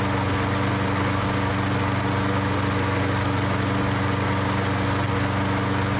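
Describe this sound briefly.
Briggs & Stratton 6.75 hp single-cylinder lawn mower engine running steadily at a constant speed, on its replacement ignition coil.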